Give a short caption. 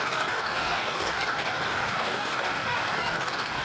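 A 15-inch-gauge Romney, Hythe and Dymchurch Railway steam locomotive and its train running at speed, heard close up from a carriage just behind the engine: a steady, fast clatter of exhaust beats and wheels on rail.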